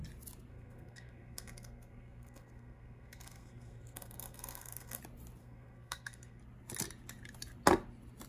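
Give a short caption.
Plastic shrink-wrap being torn and crinkled off a boxed disc set, with a few sharp clicks.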